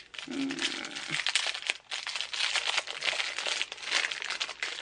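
Foil blind bag being crinkled and torn open by hand: a dense, continuous run of crackles and crinkles.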